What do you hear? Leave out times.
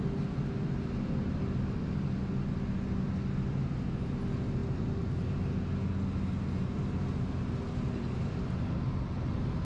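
Steady city street traffic: a constant low hum of running vehicle engines.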